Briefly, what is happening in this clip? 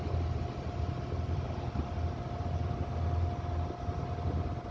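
Small wooden ferry boat's engine running steadily underway: a low, pulsing drone with a constant higher hum over it.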